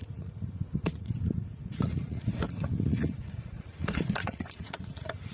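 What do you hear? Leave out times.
Hatchet chopping and splitting kindling on a wooden stump: sharp, irregularly spaced strikes of the blade into wood.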